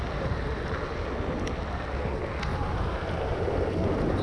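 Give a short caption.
Wind buffeting the microphone: a loud, steady rushing and rumbling noise that rises and falls.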